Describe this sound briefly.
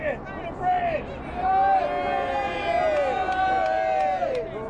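A crowd of protesters shouting, whooping and jeering, with many voices over one another and no words standing out.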